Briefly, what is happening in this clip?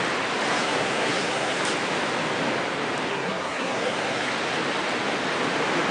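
Steady rushing water noise picked up by a camera underwater.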